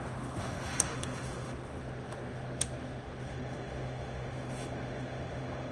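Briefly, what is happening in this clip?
Scattered sharp clicks and knocks, about half a dozen, with some rustling, from the hard plastic filter and tube of an AEM cold air intake being pushed and turned into place by hand, over a steady low hum.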